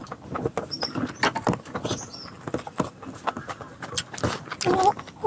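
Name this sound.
eating sounds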